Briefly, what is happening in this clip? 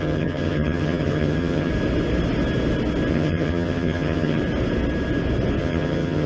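Steady, loud drone of a cargo ship's engine-room machinery running, with a thin high whine held over it.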